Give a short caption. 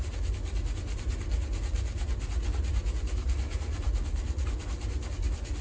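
Fingers vigorously scrubbing shampoo lather into wet hair and scalp, a continuous fast rubbing of hands through the foam, with a steady low rumble underneath.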